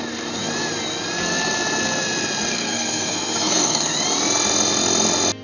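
Corded electric drill with a masonry bit boring through a roof tile, run as a plain rotary drill without hammer action. The motor whine wavers in pitch as pressure on the bit changes, and the drilling stops suddenly about five and a half seconds in.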